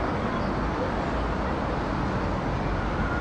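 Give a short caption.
Boeing 777-300ER's GE90-115B jet engines at climb power, a steady, deep, even jet noise as the airliner climbs out overhead.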